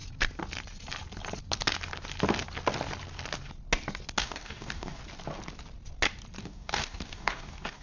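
Dip-dyed gym chalk blocks crushed and crumbled by hand, giving a dense, irregular run of sharp cracks and crunches as the blocks snap and powder apart.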